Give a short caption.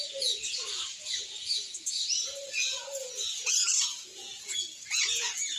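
Several caged birds calling together: a dense run of short, high chirps and calls, with lower calls that rise and fall in pitch underneath.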